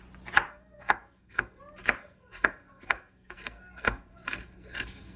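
Knife chopping diced onion on a wooden cutting board, in steady strokes about two a second.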